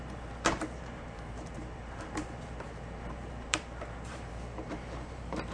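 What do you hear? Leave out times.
Scattered sharp clicks and knocks of a lawn mower grass catcher bag's plastic frame being handled and fitted onto the mower, about six in all, over a steady low hum.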